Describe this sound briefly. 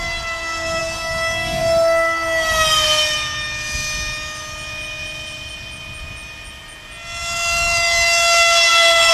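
Radio-controlled F-5 Tiger model jet flying, its engine a steady high whine. The pitch sweeps down on each flyby.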